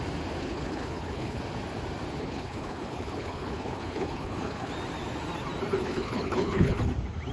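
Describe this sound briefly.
Steady wind and surf noise.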